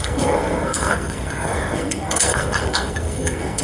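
A few faint clinks of a metal spoon against a glass bowl and a ceramic bowl as sugar is spooned into beaten eggs.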